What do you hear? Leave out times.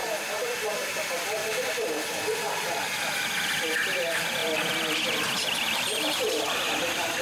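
People's voices talking over a steady hiss and a high whine that wavers in pitch.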